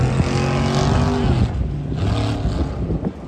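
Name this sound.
truck engine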